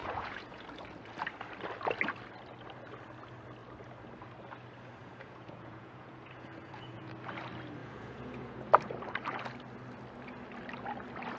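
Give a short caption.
Kayak paddle strokes in creek water.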